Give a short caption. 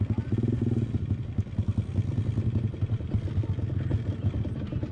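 Dirt bike engines idling steadily at a standstill.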